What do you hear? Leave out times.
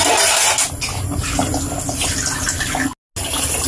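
Large pot of beef-skin stew boiling on a gas burner: a steady bubbling and hiss.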